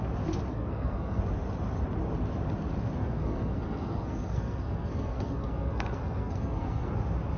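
Steady low outdoor rumble, much of it wind on the microphone, with faint distant speech and a few light clicks.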